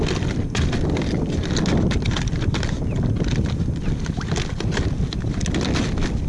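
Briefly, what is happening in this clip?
Irregular knocks and clatter of gear being handled in the open storage hatch of a round plastic one-person skiff, over steady wind noise on the microphone.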